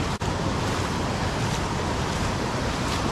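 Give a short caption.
Ocean surf washing up the beach and breaking, a steady rush of water, with wind on the microphone.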